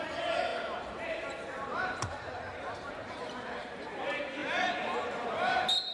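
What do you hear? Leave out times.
Several voices shouting over one another in an echoing gymnasium, spectators and coaches calling to the wrestlers on the mat.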